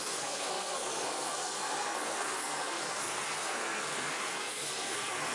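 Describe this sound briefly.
Oxy-fuel torch flame hissing steadily as it heats a steel flat bar along a scored groove so that it can be bent.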